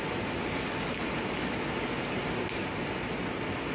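Steady fan-like room noise, with a few faint clicks as the rubber dam sheet and its metal frame are handled on a dental phantom head.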